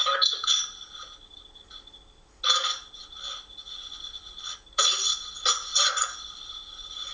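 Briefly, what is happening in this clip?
Ghost box (spirit box) sweeping through radio stations, heard over a video call.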